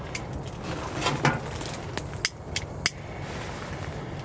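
A few sharp metallic clicks and clinks as a small sheet-metal wood stove's firebox door is handled, with a brief rushing sound about a second in.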